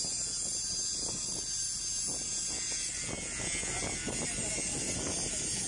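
Steady engine drone of heavy construction machinery on a pipeline site, growing a little louder and rougher in the second half.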